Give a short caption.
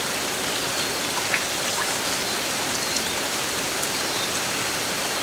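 Steady summer rain, with many small drops ticking.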